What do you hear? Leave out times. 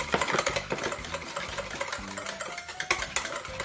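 Wire balloon whisk beating a runny egg-yolk and chocolate-cream batter in a stainless steel bowl: a fast, continuous clatter of the wires against the metal.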